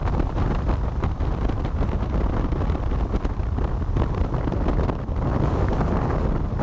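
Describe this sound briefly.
Freefall wind blasting over a skydiving camera's microphone: a loud, steady rush.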